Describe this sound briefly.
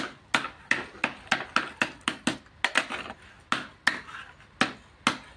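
Blacksmith's hand hammer striking a red-hot hoe blade on a small anvil.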